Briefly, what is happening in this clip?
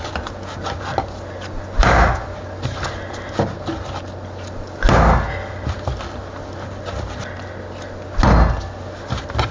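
Bread dough being kneaded by hand on a bamboo cutting board.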